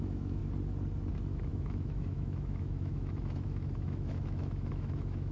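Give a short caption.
Trackless MT6 tractor's engine running steadily while its front snowblower throws snow, a hum of steady tones.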